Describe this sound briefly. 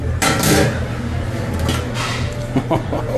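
Stainless steel serving tongs and steam-table pans and lids clinking and clanking as crab legs are picked from a buffet tray.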